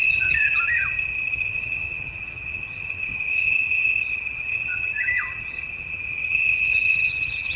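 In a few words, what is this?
cricket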